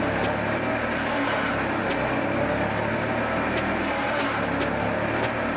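Forage chopper running steadily with a motor hum while leafy branches are fed in, with sharp cracks every second or so as the stems are cut.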